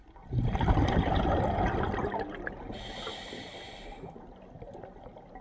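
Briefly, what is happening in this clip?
Scuba diver breathing through a regulator underwater. Each breath is a short hiss on the inhale.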